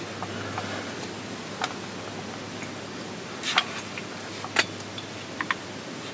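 Near quiet with a low steady hum and scattered faint clicks and ticks. The sharpest come about three and a half and four and a half seconds in.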